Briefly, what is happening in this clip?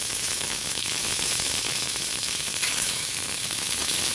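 Côte de bœuf (bone-in rib-eye) sizzling steadily in hot oil and rendered fat in a cast iron pan, pan-roasting on high heat.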